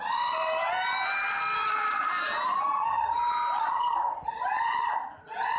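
Loud human shouting: a long held yell about half a second in, then a string of short rising-and-falling shouts.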